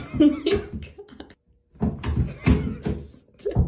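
Two cats fighting, hissing and growling in short bursts as they swat at each other, with a brief pause about one and a half seconds in.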